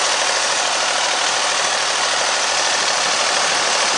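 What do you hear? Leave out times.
Yanmar half-crawler tractor's diesel engine running steadily as the tractor pulls a planter through tilled soil.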